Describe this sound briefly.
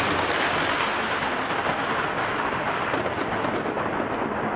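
Thunder from two lightning strikes.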